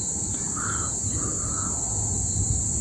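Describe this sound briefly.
Night insect chorus, crickets shrilling high and steadily, over a low, uneven rumble.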